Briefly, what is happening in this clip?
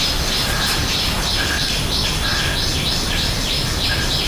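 Night ambience of chirping creatures.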